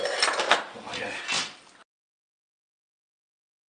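Small metal hand tools clicking and scraping on the end of a copper refrigerant pipe as it is prepared for flaring. The sound cuts off abruptly about two seconds in.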